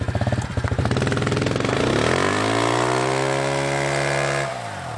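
Honda CRF110 pit bike's small single-cylinder four-stroke engine idling with a pulsing beat. About two seconds in it is revved up, held high for a couple of seconds, then drops back to idle near the end.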